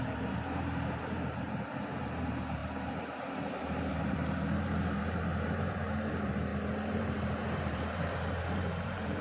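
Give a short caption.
Sonalika DI-50 RX tractor's diesel engine running steadily as the tractor works a flooded paddy field with a rear-mounted rotavator.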